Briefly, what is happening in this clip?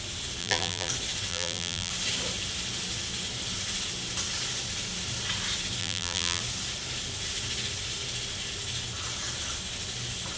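Leftover rice with carrot and onion frying in a little lard in a pan on a gas stove, sizzling steadily while it is stirred with a spoon.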